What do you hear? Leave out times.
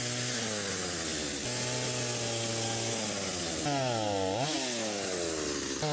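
Stihl two-stroke chainsaw cutting through a log at full throttle. Its engine pitch holds steady.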